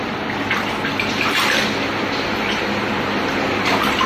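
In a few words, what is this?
water splashing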